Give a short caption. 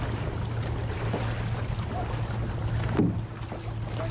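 Outrigger canoe under paddle: water splashing and rushing past the hull.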